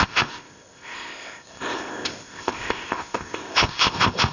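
Airsoft guns firing in sharp cracks. A few quick shots come in the first half second, then a run of rapid shots starts a little under three seconds in and comes quickest near the end.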